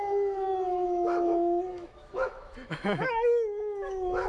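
Siberian husky howling twice: a long, slightly falling howl of about two seconds, then a shorter one a little over three seconds in.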